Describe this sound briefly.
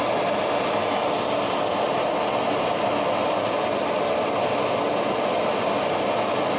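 Steady rushing noise of a kitchen extractor hood fan on maximum, mixed with the burner of a PT-1 petrol primus stove fitted with a flame spreader.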